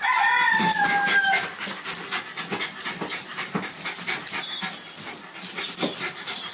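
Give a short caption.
A Jack Russell terrier sniffing and snuffling along the ground as it hunts for rats, with a patter of short faint sniffs and scuffs.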